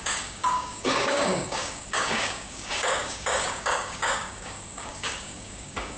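Table tennis ball clicking off bats and the table in quick succession, about two hits a second, dying out about five seconds in.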